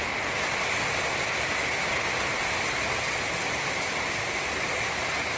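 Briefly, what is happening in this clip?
Heavy thunderstorm rain falling steadily on the trees and wooden deck, an even, unbroken hiss.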